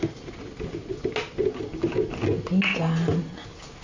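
A faint voice murmuring, with a few light clicks and knocks about one and a half and three seconds in.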